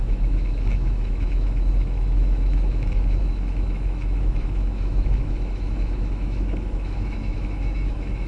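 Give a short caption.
A car driving on a wet road, heard from inside the cabin.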